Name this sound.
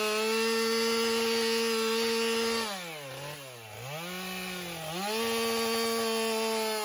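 chainsaw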